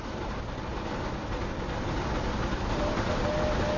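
Model Bulleid Pacific steam locomotive and its Pullman train running on the layout track, a steady rumble growing louder as it approaches. A steady tone comes in about three seconds in.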